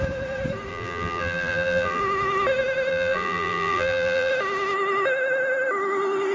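Dutch ambulance's two-tone siren, stepping between a high and a low note about every two thirds of a second, each note with a slight warble, growing louder as the Mercedes-Benz Sprinter ambulance approaches at speed.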